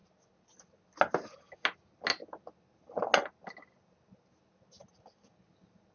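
Wooden broomstick knocking and clattering against a wooden workbench as it is pulled from a rolled clay tube and laid down. There are several sharp knocks over about three seconds, then only faint handling clicks.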